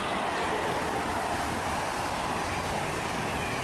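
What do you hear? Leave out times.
Electric passenger train running at speed: a steady rush of wheel and rail noise, with a faint whine that falls in pitch.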